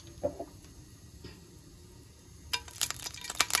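Cumin seeds crackling in a little hot oil in a non-stick frying pan: a few faint clicks at first, then a quick run of small pops and clicks from near the three-second mark.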